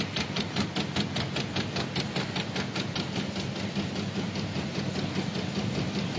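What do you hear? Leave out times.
Paper cup fan roll die punching machine with inline flexo printing running at production speed.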